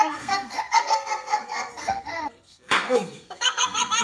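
Laughter in quick, even pulses for about two and a half seconds, then a sharp click just before three seconds, then a baby laughing in higher-pitched bursts near the end.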